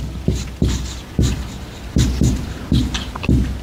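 Marker writing on a whiteboard: a quick run of faint taps and scratches, about three a second, as the letters go down.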